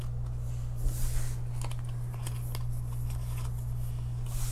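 Hands handling a small plastic model horse: soft rustles and a few light clicks as it is turned over and set down, with a louder rustle near the end. A steady low hum runs underneath.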